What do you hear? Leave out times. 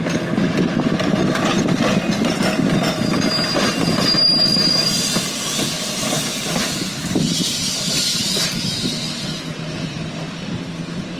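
CTA 3142 electric streetcar pulling away, its steel wheels clacking over the rail joints.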